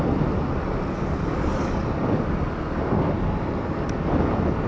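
Motorcycle on the move: a steady rush of wind and road noise with the engine running underneath.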